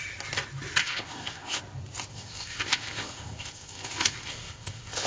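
Thin pages of a small Bible being leafed through by hand: faint, irregular crisp flicks and rustles of paper.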